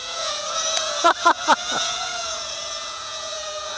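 Eachine Racer 180 tilt-rotor drone's 2205 2350 kV brushless motors whining as it comes down from a hover and lands, the pitch sliding down and then settling. Three short sharp sounds come about one and a half seconds in.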